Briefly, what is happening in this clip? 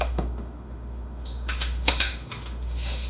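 Scattered light clicks and sharp taps, irregular and a few at a time, over a steady low hum.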